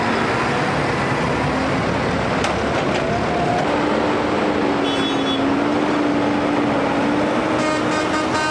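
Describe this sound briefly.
Diesel tractor engines running as a line of tractors drives slowly past, with vehicle horns honking several times.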